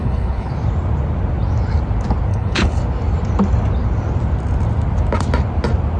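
Scattered small clicks and scrapes from a razor blade on a stick cutting through a windshield's urethane bead, the sharpest nearly three and a half seconds in, over a low steady rumble.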